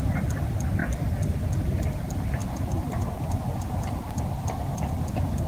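Wind rumbling steadily on a phone microphone, with faint, evenly spaced ticks about three times a second.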